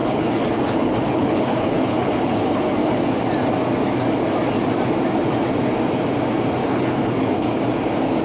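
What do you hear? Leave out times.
Steady drone of jet engines and rushing air inside the passenger cabin of a WestJet Boeing 737 airliner descending on approach to landing.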